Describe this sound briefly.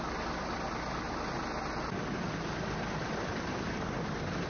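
Road-vehicle and traffic noise with indistinct voices, the background changing abruptly several times.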